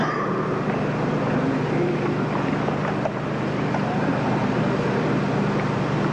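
A steady rushing noise: the murmur of spectators in a large sports hall, mixed with the hiss and low hum of an old VHS tape transfer.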